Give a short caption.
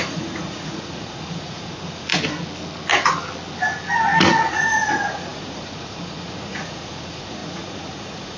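Scattered computer mouse and keyboard clicks, single and in pairs.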